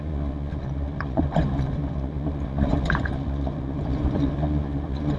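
A Toyota Corolla DX on the move, heard from inside the cabin: a steady low engine drone mixed with road noise, with a few faint short ticks about a second and three seconds in.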